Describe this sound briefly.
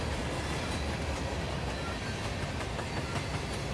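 Norfolk Southern grain train's covered hopper cars rolling past, steel wheels running on the rails in a steady, loud rumble and clatter.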